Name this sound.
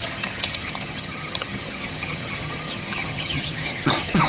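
cough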